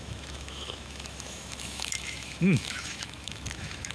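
A person sipping hot chocolate from a mug, with small sip and cup clicks about two seconds in, then a short pleased hum, "mm", at the taste.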